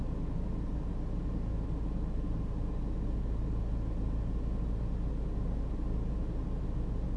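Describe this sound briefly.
Vehicle engine idling: a steady low hum with faint steady tones above it.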